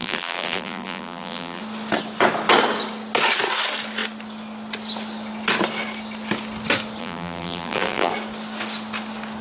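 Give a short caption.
A steel spade scraping and chopping through wet sand-and-cement mortar in a metal wheelbarrow, mixing it by hand. The strokes come irregularly, as longer gritty scrapes mixed with sharp clinks where the blade strikes the barrow.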